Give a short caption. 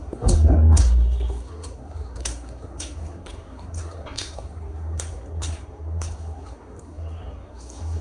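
Close-up chewing and wet mouth smacking of a person eating rice and curry by hand, with many small clicks.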